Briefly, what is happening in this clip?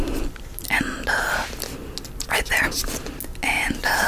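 A woman whispering close to the microphone, her soft speech dotted with small sharp clicks.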